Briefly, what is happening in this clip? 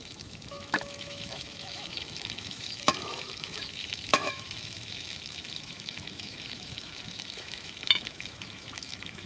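Fat sizzling in a wok over a wood fire, a steady hiss with scattered clicks and knocks.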